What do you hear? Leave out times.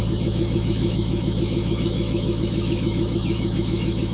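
Ford 6.7 Powerstroke V8 turbo-diesel idling steadily, heard from behind at the exhaust.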